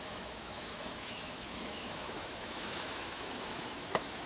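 Outdoor ambience of steady, high-pitched insect drone, with a couple of faint short chirps and a single sharp click about four seconds in.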